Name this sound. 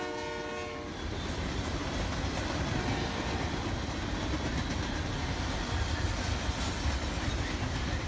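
freight train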